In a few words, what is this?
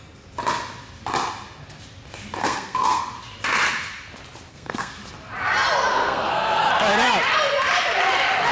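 pickleball paddle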